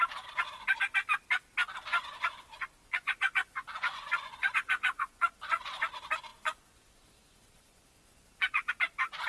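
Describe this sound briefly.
Wild turkeys gobbling in repeated bouts of rapid rattling calls, with short pauses between the series.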